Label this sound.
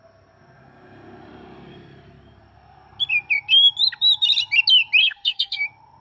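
magpie-robin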